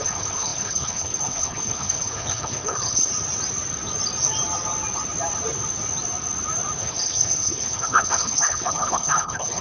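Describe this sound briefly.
Steady, high-pitched drone of insects in the woodland.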